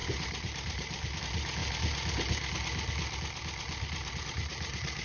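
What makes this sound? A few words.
model engine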